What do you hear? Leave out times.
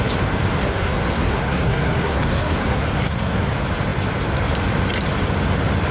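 A steady, even hiss throughout.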